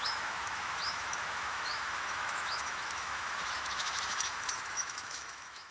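Outdoor ambience: a steady hiss with a bird repeating one short rising chirp about once a second, and a patter of light high clicks from about two and a half to five seconds in. The sound fades out near the end.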